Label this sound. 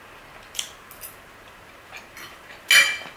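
fork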